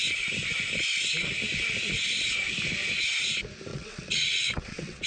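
Loud hissing of air in long bursts: one lasting about four seconds, then two short ones near the end, with brief gaps between. Beneath it, rustling and knocking of gear.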